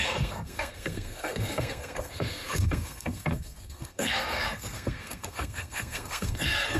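Wet rag wiping and scrubbing inside an air handler's sheet-metal cabinet and foil-faced insulation: irregular rubbing and scuffing with scattered knocks, the heaviest a dull thump about two and a half seconds in.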